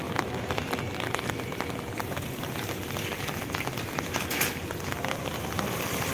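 Steady rain falling, with many separate drops ticking sharply close by; the rain grows a little louder near the end.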